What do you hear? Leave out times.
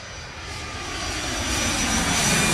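Airplane flying over.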